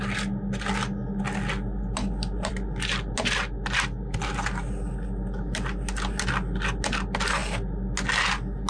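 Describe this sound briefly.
Metal spatulas chopping and tapping on a steel ice-cream cold plate.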